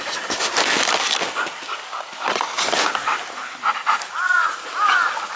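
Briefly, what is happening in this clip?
Dog panting while rolling on its back and squirming in the grass.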